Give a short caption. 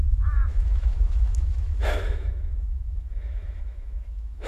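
A person breathing hard.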